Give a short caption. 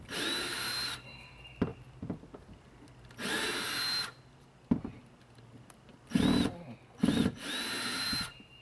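Ryobi cordless drill backing screws out of a camper's aluminium window frame in four short runs, the motor whine rising quickly to a steady pitch each time, with light clicks and taps between the runs.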